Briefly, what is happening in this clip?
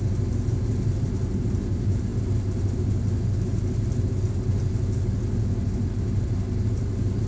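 Diesel locomotive engine running steadily, heard from inside the cab as the train travels, with a deep drone and wheel-and-rail noise.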